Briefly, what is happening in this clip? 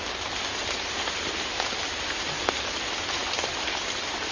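Steady rain: an even hiss with many small drop ticks scattered through it.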